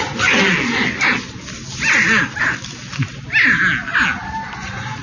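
An animal calling: about five short, separate calls at uneven gaps of roughly one to one and a half seconds.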